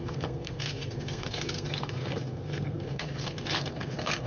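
Pokémon Lost Origin booster pack's foil wrapper crinkling and tearing open by hand, a run of short crackles and rustles that grows busier toward the end as the cards come out.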